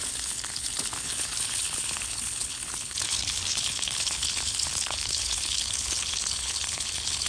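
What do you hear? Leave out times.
Sausages and whole red chili peppers frying in butter in a steel pan over a small wood stove: a steady sizzle with scattered spits and pops.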